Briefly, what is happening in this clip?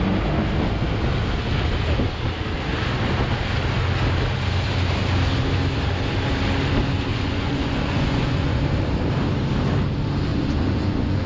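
Tour speedboat running fast on the river: a steady low engine drone under wind buffeting the microphone and water rushing past the hull.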